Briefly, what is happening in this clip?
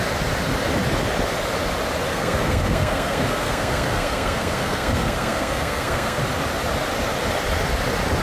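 Steady rush of falling and running water from the Iffigfall waterfall and a rocky mountain stream. A few brief low thumps of wind buffet the microphone.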